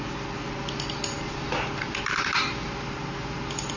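Computer keyboard typing in short bursts: a few keystrokes about a second in, a quick run of about six near the middle, and a couple more near the end.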